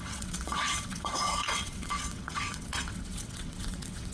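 Hot ghee tadka sizzling as it is poured from the pan onto the dal, with a wooden spatula scraping the pan and knocking against it several times in the first three seconds.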